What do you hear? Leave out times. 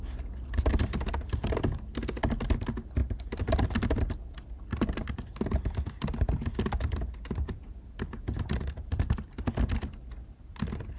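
Typing on a computer keyboard.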